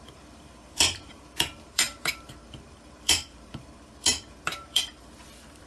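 A metal spoon striking the bottom of a glass mixing bowl in about eight irregular, sharp clinks, some ringing briefly, as it crushes a chicken stock cube into pieces.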